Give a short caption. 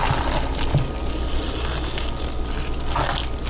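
Hands squeezing and kneading a wet, sloppy mixture of raw ground beef, rice and egg in a stainless steel bowl: irregular squelching and squishing with small knocks.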